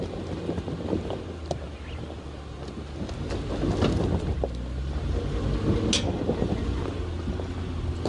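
Nissan Patrol's six-cylinder, non-turbo engine pulling low and steady as the SUV crawls up a rocky slope in first gear, low range. Tyres crunch and knock over loose stones, with wind on the microphone and a sharp click about six seconds in.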